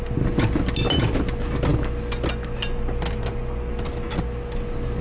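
Irregular small clicks and knocks over a steady faint hum.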